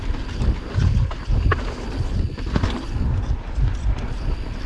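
Mountain bike riding fast down a dirt trail: wind rumbling on the microphone, broken by frequent knocks and rattles from the bike over bumps.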